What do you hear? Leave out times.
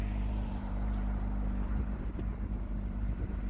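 Blackpool boat tram running at speed, heard from on board: a steady low electrical hum under rushing wind and track noise.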